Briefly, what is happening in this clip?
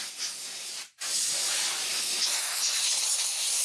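Compressed air hissing from an air compressor hose's blow gun aimed into a subwoofer driver's surround, with only a little air left in the hose.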